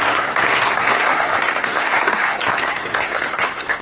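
Concert audience applauding: many hands clapping in a dense, steady patter that begins to thin out and die down near the end.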